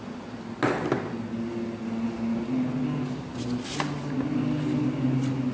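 A sharp click about half a second in, then a sheet of painting paper being handled, with two brief rustles a little after the midpoint, over a steady low hum.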